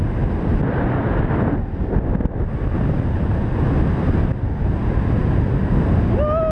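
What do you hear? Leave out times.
Loud, steady wind noise on the microphone: air rushing past a speedflying pilot's harness-mounted camera in fast flight.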